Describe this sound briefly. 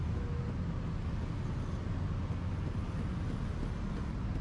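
Steady rumble of heavy city traffic: cars, motorbikes and buses running through a busy roundabout.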